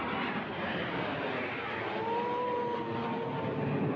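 Military jets flying over in formation: a loud, steady rush of jet engine noise. In the second half a faint tone joins it, sliding slightly down in pitch.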